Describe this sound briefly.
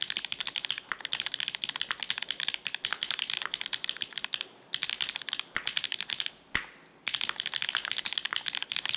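Fast, continuous typing on a GEONLAB F1-8K mechanical keyboard with an FR4 plate and GMK PULSE keycaps, its lubed linear 'Frankenstein' switches (Novelkeys Cream POM stems in Cherry black nylon housings, 58 g springs) bottoming out with each keystroke. The keystrokes run densely with a few short pauses.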